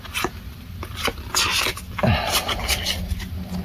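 Pokémon trading cards being handled and slid against each other in the hands, quiet and rustly, with a few sharp clicks of card edges.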